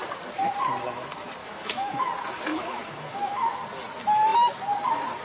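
Steady high-pitched insect chorus of crickets or cicadas, with short repeated calls, roughly two a second, from a bird.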